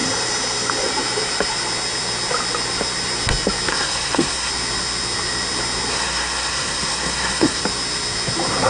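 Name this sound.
scuba bubbles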